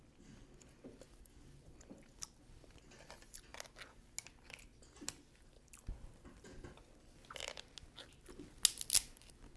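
Snow crab leg shells being cracked and pulled apart by hand: scattered clicks and snaps of shell with soft chewing. The loudest are two sharp cracks close together about nine seconds in.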